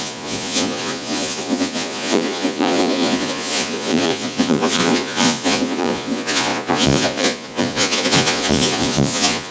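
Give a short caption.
Hands handling a cardboard headset box: irregular scrapes, rubs and light knocks as the outer sleeve is worked off the inner box.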